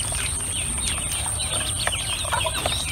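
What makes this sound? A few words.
duckling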